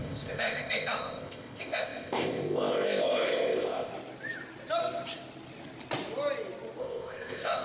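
Two sharp slaps of a bare-legged Muay Thai kick landing on a training partner's gloved guard, about four seconds apart. Men's voices run under them, and a louder burst of voices comes just after the first impact.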